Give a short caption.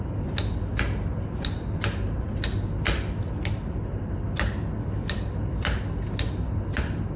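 Manual tufting gun punching yarn into the backing cloth, one stitch per squeeze.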